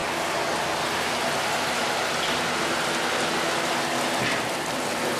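Running water spraying and splashing steadily onto a person's head and face, rinsing off pepper spray.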